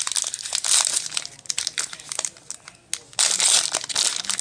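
Foil trading-card pack being crinkled and torn open by hand, in irregular bursts of crackling, loudest about three seconds in.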